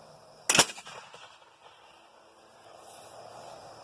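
M8 Multibang propane bird-scaring cannon firing once: a single loud bang a little under a second in.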